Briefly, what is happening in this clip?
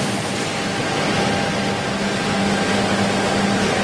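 Macmazza TS 70 beam saw running: an even, steady machine hiss with a constant low hum.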